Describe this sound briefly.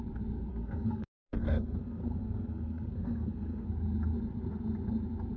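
A motor running steadily with a low rumble.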